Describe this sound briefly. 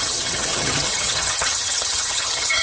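Whole bata fish sizzling as they fry in hot vegetable oil.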